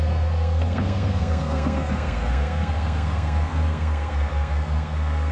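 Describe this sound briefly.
Diesel engines of a wheel loader and a farm tractor running: a steady drone with a thin whine over it, the low end swelling now and then as the loader works its bucket.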